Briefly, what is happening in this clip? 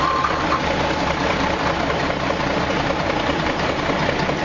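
Heavy crane engine running steadily under load while the crane lifts the locomotive.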